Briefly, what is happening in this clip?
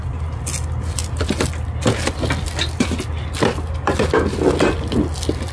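Plastic rice paddle stirring and mashing cooked rice with sweet potato and pumpkin in an electric rice cooker's inner pot: soft squishing with scattered taps and scrapes of the paddle against the pot, over a low steady hum.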